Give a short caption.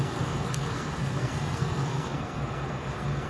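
Okonomiyaki sizzling steadily on a hot teppan griddle, over a constant low hum.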